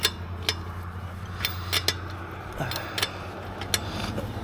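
Scattered sharp metallic clinks and knocks, about eight of them, as metal things are handled, over a steady low hum.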